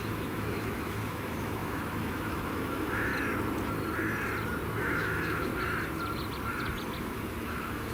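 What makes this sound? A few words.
crow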